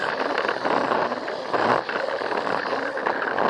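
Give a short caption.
Plarail toy train's small battery motor and gears whirring steadily as it runs along plastic track, with frequent sharp clicks and clacks as the wheels pass over the track joints.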